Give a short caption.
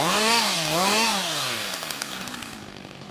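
Husqvarna 562 XP two-stroke chainsaw revving up and down in three short bursts during a felling cut, each burst with two quick rises and falls in pitch.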